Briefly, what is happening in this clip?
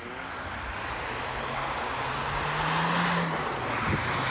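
Audi A3 hatchback sliding sideways through a snowy bend, its engine working hard and tyres spinning and throwing snow.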